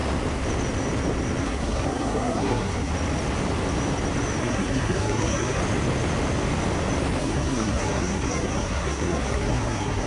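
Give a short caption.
Heavy wind rush over the microphone with the 2024 Kawasaki Ninja 500's parallel-twin engine running at a steady highway cruise.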